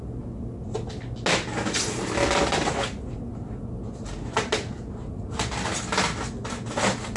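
Cardboard box and packaging being handled and opened: a sharp knock about one and a half seconds in, then scraping and rustling, a couple of short clicks, and more rustling near the end.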